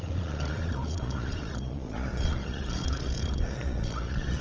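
Spinning reel being cranked against a hooked snook, its gears and handle clicking and whirring, over a steady low rumble.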